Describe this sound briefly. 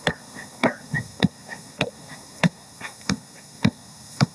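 Hammer striking the top of a bamboo stake, driving it into the ground.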